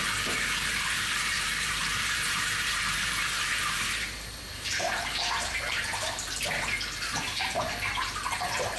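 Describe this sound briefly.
Tap water running steadily into a sink.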